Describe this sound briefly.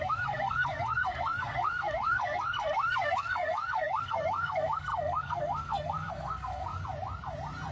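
Emergency vehicle's siren on a fast yelp.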